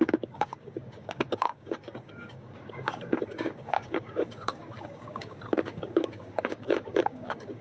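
Close-miked crunching and chewing of dry baked clay: sharp, irregular crunches a few times a second as pieces are bitten and ground between the teeth.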